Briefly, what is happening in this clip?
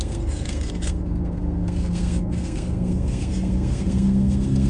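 Steady low rumble of a car heard from inside its cabin.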